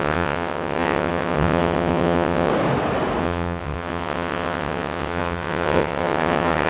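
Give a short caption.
Sea surf surging and churning into a narrow rocky inlet: a continuous rushing wash of water, with a few brief low thumps.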